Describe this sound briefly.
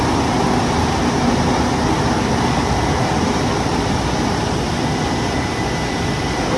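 Steady running noise of an Emme Elle LBAS high-gloss polishing machine for flat panels, with a faint high whine.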